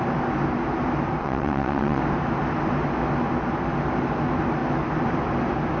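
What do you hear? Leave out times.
Steady cabin drone of a Boeing 757-200 in cruise at altitude, heard from inside the aircraft: even rushing airflow and engine noise with a low, constant hum beneath.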